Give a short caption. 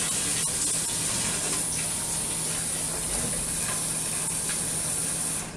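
Water running from a pull-down kitchen faucet into a container of mesquite wood chips to soak them.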